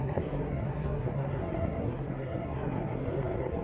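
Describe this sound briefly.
Tobu 10030 series electric train running, heard from inside the car: steady running noise with a motor and gear whine that slowly falls in pitch as the train slows.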